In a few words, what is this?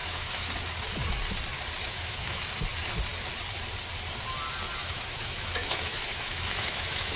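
sizzling meat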